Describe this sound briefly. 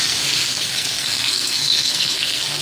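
Flour-coated chicken pieces deep-frying in hot oil in a pan: a steady sizzle with small crackles throughout.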